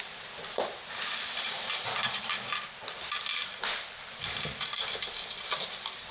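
Wire-haired miniature dachshund puppy eating dry kibble from a stainless steel bowl: a rapid run of crunches and clinks against the metal. One sharp clank stands out about half a second in.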